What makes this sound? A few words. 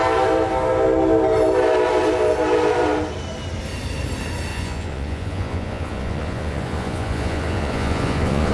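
train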